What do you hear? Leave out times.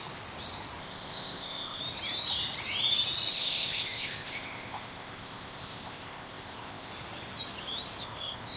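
Forest songbirds singing repeatedly in high, rapid twittering and trilling phrases.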